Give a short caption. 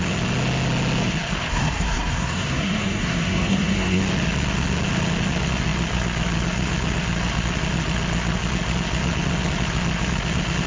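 Twin-turbo drag-racing Mustang's engine idling, heard from inside the stripped-out cockpit.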